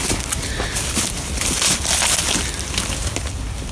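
Footsteps rustling and crackling through dry leaf litter and twigs as irregular short crunches, the loudest about two seconds in.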